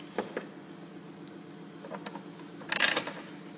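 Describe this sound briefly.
Metal clicks and clanks from a PyroChem fire-suppression release mechanism being worked by hand as its cable is wound back and the mechanism reset. They come in scattered clusters.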